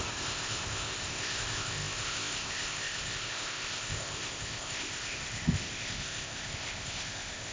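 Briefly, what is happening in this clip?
Crushed ice from an ice-crushing machine pouring through a chute into a fishing boat's ice hold: a steady rushing hiss.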